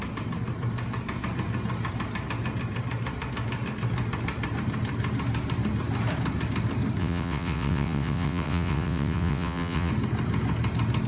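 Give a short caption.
Homemade linkage-and-flywheel magnet machine running steadily on its electric drive motor.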